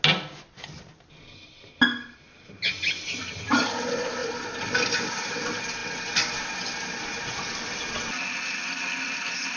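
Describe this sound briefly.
A few light knocks as the toilet's wall shutoff valve is handled and opened.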